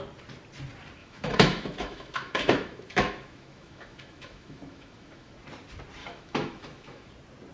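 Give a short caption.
Several short knocks and clatters of handling.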